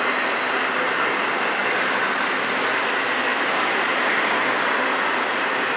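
Double-stack intermodal container cars of a freight train rolling past, their steel wheels on the rail making a steady noise.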